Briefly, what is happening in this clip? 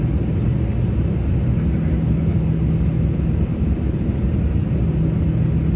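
Boeing 787-9 cabin noise during the climb: a steady rumble of the jet engines and rushing air, with a low hum underneath.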